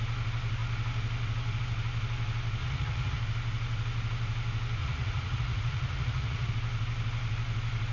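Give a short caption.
Diesel engine idling steadily, a low even hum that does not change.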